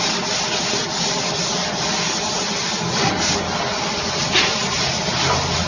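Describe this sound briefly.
Blue cloth shop towel wiping back and forth over a 1960 Pontiac Ventura's steel front fender, cleaning it with wax and grease remover to prepare it for body filler: a steady rubbing.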